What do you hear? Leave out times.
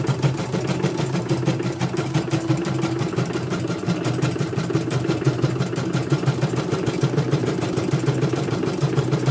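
Computerized embroidery machine stitching a design.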